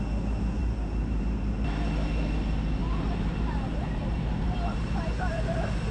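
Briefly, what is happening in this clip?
Steady jet whine and low drone of aircraft on an airport apron.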